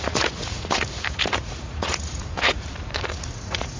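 Footsteps of a person walking away across the churchyard, a series of irregular steps that grow fainter near the end.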